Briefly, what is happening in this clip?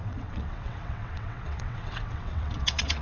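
Torque wrench ratcheting in short runs of sharp clicks, a few clicks at a time with pauses between, as the rear strut's upper knuckle bolt is tightened toward 77 foot-pounds. A steady low hum runs underneath.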